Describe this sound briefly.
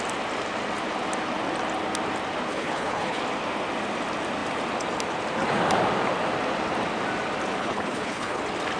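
Steady rush and splash of water at a large container ship's bow: the bow wave breaking along the hull and a discharge of water pouring from a hull outlet into the sea.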